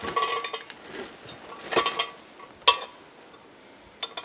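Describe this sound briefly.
Metal rigging hardware for a pulley-and-cable log haul (pulley block, shackle and cable) clinking and rattling as it is handled and fastened to a tree trunk. The sound comes in about half a dozen short jangling bursts, with quiet pauses between them.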